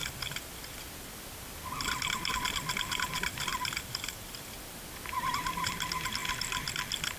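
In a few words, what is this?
fishing line rig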